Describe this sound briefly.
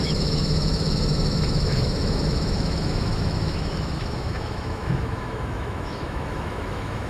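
Layered ambient soundscape.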